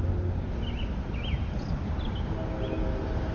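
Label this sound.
bird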